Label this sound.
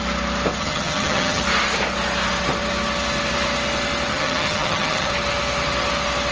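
fire engine pump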